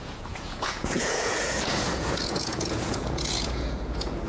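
Small metallic clicks as a connecting-rod cap is seated on its rod and its ARP bolts are snugged up by hand with a hand tool, with a quick run of rapid ticks about halfway through.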